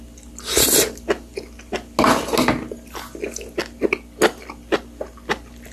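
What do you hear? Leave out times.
A person chewing steamed beef tripe close to the microphone.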